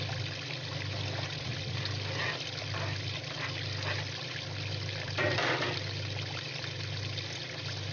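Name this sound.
kitchen utensils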